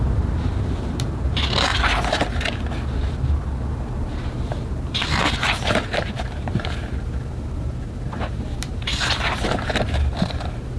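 Packaging crinkling and rustling as it is handled, in three short bursts: about one and a half seconds in, about five and a half seconds in, and about nine and a half seconds in.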